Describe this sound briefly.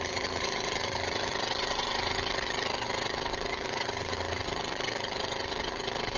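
Motorized outrigger boat's engine running steadily under way.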